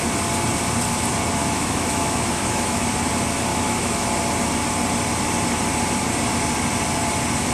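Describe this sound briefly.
A standing Amtrak Northeast Regional train idling, giving a steady mechanical hum with several steady tones.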